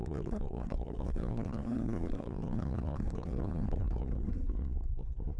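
Motorcycle riding along an open road: a steady engine drone mixed with heavy wind rush on the bike-mounted microphone, easing off near the end as the bike slows for a junction.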